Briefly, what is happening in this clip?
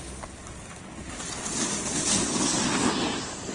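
Wind buffeting the microphone outdoors, a steady rushing noise that swells in two gusts.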